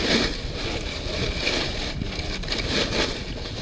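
Ice shifting and crunching in a cooler, in three surges, over a steady rumble of wind on the microphone.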